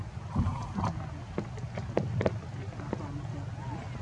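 Steady low rumble of wind on the microphone, with scattered short sharp clicks and a few faint high squeaky calls.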